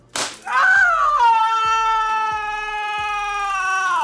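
A woman's long, high, held scream as she takes a Taser shock in police training, starting just under half a second in with a short sharp crack and then held at a steady pitch after a brief downward glide.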